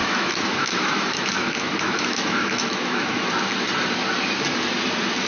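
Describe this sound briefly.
Sparse, irregular little clicks of budgerigars' beaks nibbling guava leaves, over a steady background hiss.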